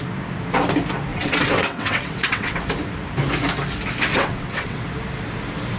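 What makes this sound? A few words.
paper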